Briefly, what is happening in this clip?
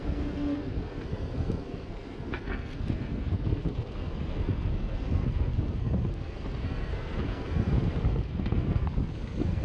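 Wind rushing over the microphone of a camera mounted on a moving mountain bike, with the low rumble of the tyres on the path and frequent short rattling knocks as the bike rolls over bumps.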